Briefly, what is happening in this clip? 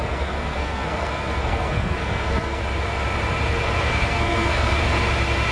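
Class 66 diesel locomotive's two-stroke V12 engine running as it approaches with a container freight train, growing steadily louder.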